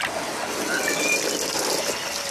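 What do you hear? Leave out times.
Birds calling.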